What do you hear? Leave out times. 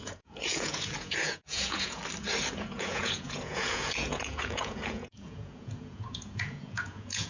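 Close-miked eating sounds: biting and wet chewing of stewed Thai spicy pork bones (leng saep), with meat gnawed off the backbone and a spoonful of the chili-herb topping chewed. The sounds come in a series of short bites and chews, broken by a few abrupt cuts.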